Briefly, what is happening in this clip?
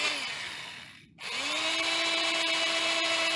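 Angle grinder with a wire wheel scouring paint and rust off a car's steel rear body panel down to bare metal.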